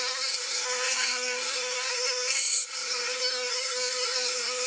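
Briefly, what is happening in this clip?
Clarke Woodworker bandsaw running with a steady hum and whine, its blade cutting through small wooden blocks.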